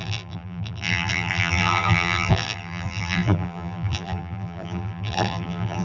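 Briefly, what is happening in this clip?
Fat bike riding over snow.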